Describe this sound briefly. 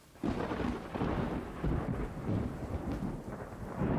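Thunder rolling in long, low rumbles that swell and die away.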